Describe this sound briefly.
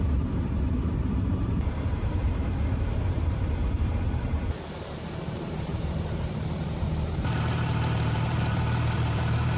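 Audi A5 engine running at idle, a steady low rumble.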